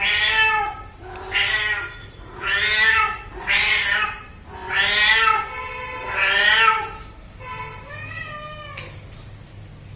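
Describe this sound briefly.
Cat meowing over and over.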